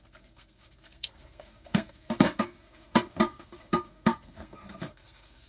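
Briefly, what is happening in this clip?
Kitchen tap running into a stainless-steel sink while plates and a metal bowl are rinsed, with clinks and knocks of dishware against the sink.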